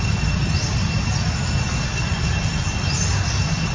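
Outdoor ambience: a steady low rumble with a thin, steady high-pitched tone over it, and several short high chirps scattered through.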